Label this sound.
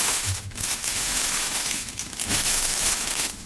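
plastic wrap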